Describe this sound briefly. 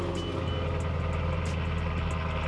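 BMW E90 M3's 4.0-litre V8 idling steadily through an iPE aftermarket exhaust.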